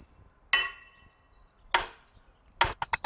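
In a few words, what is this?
hammer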